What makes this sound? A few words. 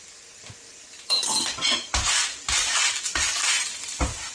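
cooking utensil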